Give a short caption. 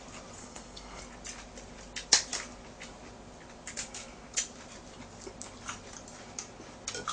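Eating sounds: irregular wet smacks and clicks of chewing.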